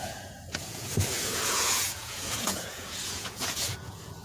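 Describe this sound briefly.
Rustling and scraping from hands and tools working at a car's pedal bracket under the dashboard.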